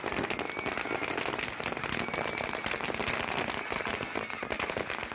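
Firecrackers packed inside a burning effigy going off in a rapid, continuous crackle of bangs.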